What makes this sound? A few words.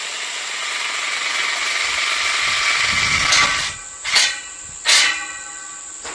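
screw gun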